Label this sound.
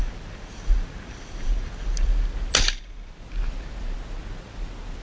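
shotgun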